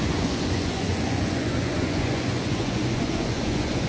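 Kempty Falls, a waterfall pouring over boulders into a plunge pool, making a steady, unbroken rush of water.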